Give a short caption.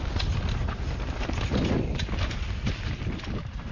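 Mountain bike descending a rough dirt forest trail at speed: continuous low wind rumble on the microphone, with frequent irregular knocks and rattles as the tyres hit roots and rocks and the bike clatters.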